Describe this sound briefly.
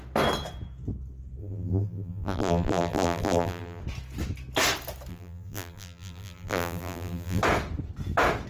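Rotten wooden roof boards being knocked and pried loose: a series of irregular sharp wooden knocks and cracks.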